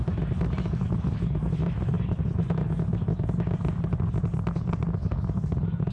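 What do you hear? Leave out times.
Distant sound of Starship's Super Heavy booster climbing on its 33 Raptor engines: a steady deep rumble laced with rapid crackling.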